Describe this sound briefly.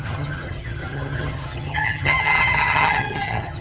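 A rooster crowing.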